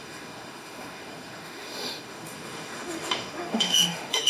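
A metal fork clinking and scraping against a dinner plate: a few sharp clinks with a short ringing tone, bunched together near the end.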